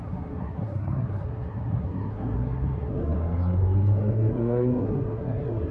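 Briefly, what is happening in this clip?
Steady outdoor rumble.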